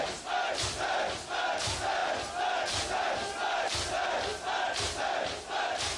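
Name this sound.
crowd chest-beating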